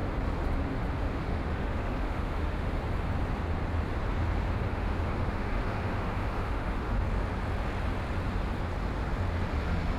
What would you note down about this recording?
Sound from highway, Environmental sounds, Traffic Sound, Please turn up the volume a little, Binaural recordings, Sony PCM D100 + Soundman OKM II